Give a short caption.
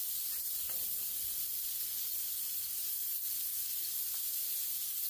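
Raw beef patties sizzling on a hot flat-top griddle: a steady, high hiss.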